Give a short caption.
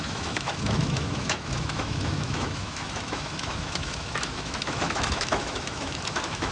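Heavy rain mixed with small hail pelting a road in a steady dense hiss, with scattered sharp ticks.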